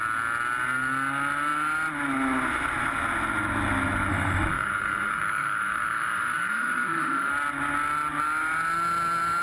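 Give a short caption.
Single-cylinder 125cc two-stroke TaG kart engine heard close up from on board, running at race pace. Its pitch falls early.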